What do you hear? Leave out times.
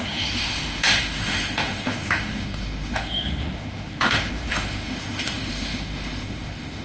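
A metal spoon scooping macaroni in thick cheese sauce out of a steel pot into a bowl: scattered clinks and knocks of the spoon against pot and bowl, about half a dozen in all.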